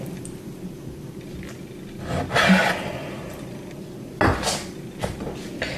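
Kitchen knife slicing through raw salmon on a wooden chopping board: a soft rasping stroke about halfway through and a sharp tap of the blade on the board near the end, with small ticks between.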